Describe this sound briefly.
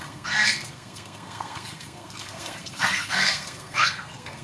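Domestic waterfowl honking in several loud bursts.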